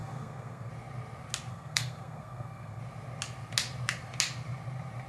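YSL Radiant Touch (Touche Éclat) click-pen concealer being clicked about six times at an uneven pace, pushing the product up toward the brush of a new, unprimed pen. Faint, sharp plastic clicks.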